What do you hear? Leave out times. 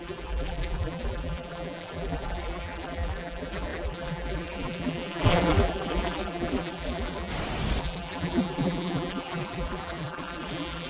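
Thunderstorm.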